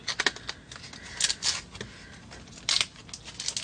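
Plastic and card packaging of a cosmetic eyeliner pencil crinkling and tearing as it is opened by hand, in short, irregular rustles.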